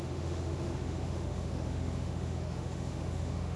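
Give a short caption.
A boat's engine running steadily at cruising speed: a constant low drone with an even hum, heard from on board.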